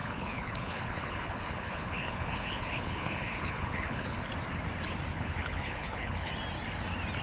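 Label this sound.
bird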